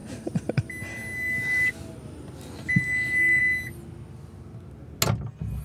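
Ford F-150 Lightning's power front-trunk lid closing: its warning beeper sounds three long steady beeps about two seconds apart, with a few clicks and a faint falling hum, and the lid shuts with a sharp thump near the end.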